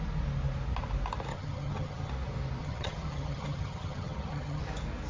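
Scattered sharp plastic clicks and taps as a cable plug is worked into the socket on a patient lift's control box: a small cluster about half a second in and a single click near the middle, over a low steady hum.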